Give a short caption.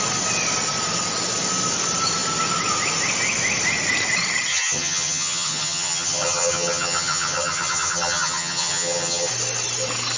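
Tropical forest ambience.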